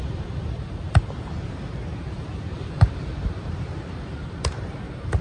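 Beach volleyball rally: five sharp slaps of hands and forearms striking the ball, one every one to two seconds, the loudest about a second and two and a half seconds in, over a steady low background rush.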